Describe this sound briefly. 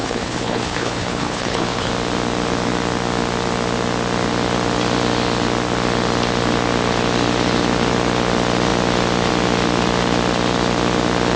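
A steady, even hum made of many fixed tones, slowly growing a little louder, with a few faint scratchy sounds over it.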